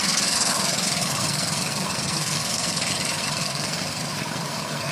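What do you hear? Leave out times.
Old steam car running along with a steady hiss that slowly fades, heard from aboard.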